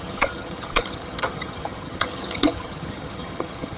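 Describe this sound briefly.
Utility-knife razor blade cutting and shaving wood from a walking stick: irregular sharp clicks and snicks as the blade bites in and chips come off, a dozen or more spread out, some louder than others.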